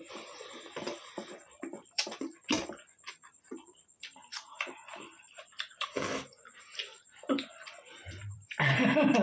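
Eating sounds: fingers mixing and scooping rice and dal on steel plates, with mouth smacks and scattered small clicks. About eight and a half seconds in, a short, loud vocal sound from one of the eaters.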